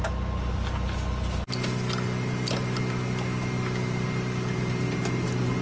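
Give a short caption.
Steady low mechanical hum with a few scattered light clicks and taps as a filter wrench is fitted and worked onto a car's oil filter.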